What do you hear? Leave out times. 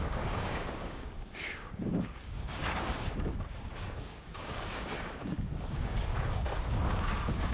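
Skis scraping and hissing over packed, chopped-up snow through a series of turns, each turn a swelling rush of noise, with heavy wind rumble on the microphone.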